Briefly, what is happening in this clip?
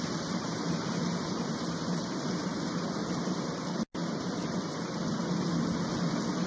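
Steady hiss of heavy rain falling.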